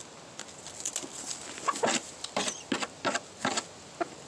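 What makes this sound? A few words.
scissors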